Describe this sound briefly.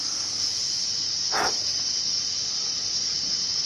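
Steady high-pitched insect chorus, with five short puffs of noise over it.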